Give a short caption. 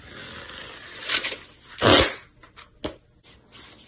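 A deck of playing cards handled in flourishes: scattered soft clicks and rustles as the cards are cut, pressed and spread.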